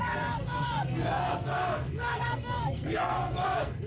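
A large crowd shouting and chanting, many voices overlapping in loud rising-and-falling calls, over a steady low rumble.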